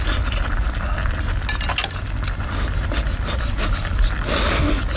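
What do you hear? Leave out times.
Wet chewing and mouth clicks from someone eating hot cooked sea snail meat. A steady low rumble runs underneath.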